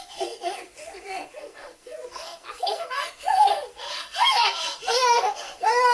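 A toddler giggling and babbling in a string of short, high-pitched vocal bursts that grow louder, ending in several longer laughs in the last two seconds.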